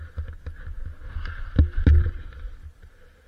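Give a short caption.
Ogso Spencer skis sliding through snow with wind buffeting the microphone.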